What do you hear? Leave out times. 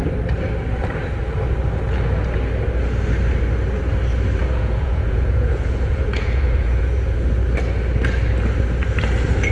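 Ice-hockey play heard from the goal: skates scraping and carving the ice, with scattered sharp clacks of sticks and puck, over a steady low rumble.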